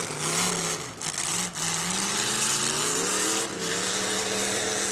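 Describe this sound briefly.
Demolition derby cars' engines revving and running hard, their pitch rising and falling repeatedly as the cars accelerate and back off.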